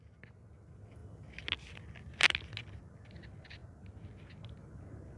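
Pause at a close microphone: a faint low hum, with two short breath-like rushes and a few soft mouth clicks.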